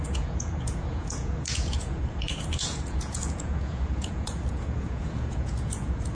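Soft silicone sphere mold being flexed and pulled off a cured resin sphere, then the sphere handled: a scatter of faint small clicks and squishes over a steady low hum.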